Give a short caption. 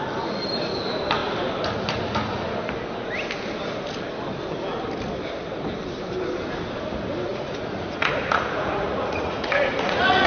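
Arena crowd murmuring and talking indistinctly.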